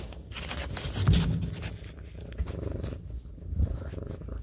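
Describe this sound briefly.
Kitten purring right at the phone's microphone, with fur brushing and rubbing against the phone. Scattered bumps come as it nuzzles.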